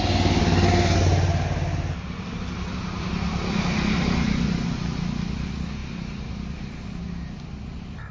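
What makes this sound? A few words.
vehicle engine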